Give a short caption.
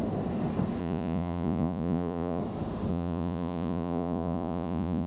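Tokaido Shinkansen train running at speed, heard from inside the passenger car: a loud, steady low rumble of wheels on rail.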